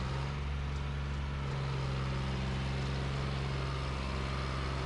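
John Deere tractor's diesel engine held at steady high revs as it strains to pull a heavily loaded trolley stuck in mud.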